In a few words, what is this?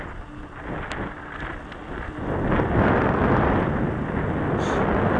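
wind noise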